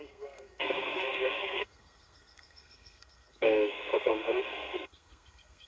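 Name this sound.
radio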